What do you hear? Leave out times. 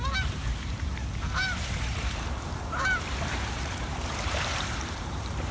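A flock of geese honking.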